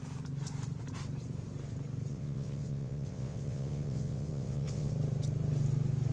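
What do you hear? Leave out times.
A motor engine running steadily.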